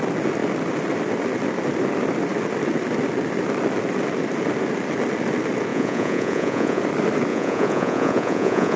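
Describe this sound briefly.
Heavy rain falling steadily on a wet paved road and roadside vegetation, an even, unbroken hiss.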